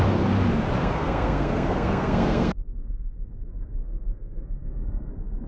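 Sea-Doo personal watercraft running at speed, its engine a steady low drone under water rushing and wind on the microphone. About two and a half seconds in the sound cuts abruptly to a duller low rumble of wind and engine.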